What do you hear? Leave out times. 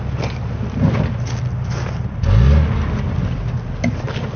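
Jeep Cherokee XJ engine pulling at low revs as it crawls over rocks.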